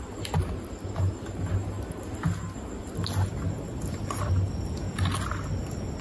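Steel ladle stirring thick, wet rice-and-bottle-gourd batter in a stainless steel bowl: faint squelching with a few light clicks of the ladle against the bowl.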